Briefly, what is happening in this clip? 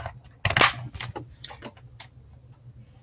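Sharp knocks and clatters of a multimeter and its test leads being handled and moved on a workbench.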